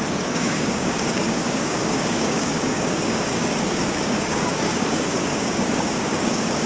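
Creek water rushing steadily over shallow rock ledges and riffles.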